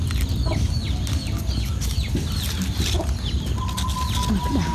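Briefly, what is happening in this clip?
Chickens clucking.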